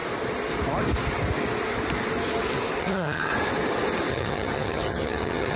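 Steady rolling noise of an e-bike coasting on asphalt, tyre noise and wind on the camera microphone, with a constant hum underneath.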